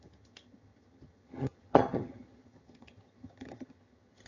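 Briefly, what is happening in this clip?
Glass syrup bottles, caps and plastic squeeze bottles being handled on a counter.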